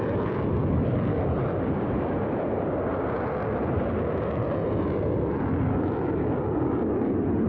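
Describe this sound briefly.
Jet roar of a Swiss Air Force F/A-18C Hornet's twin turbofan engines as the fighter flies its display overhead, with a slow sweeping rise and fall in pitch as it passes and turns.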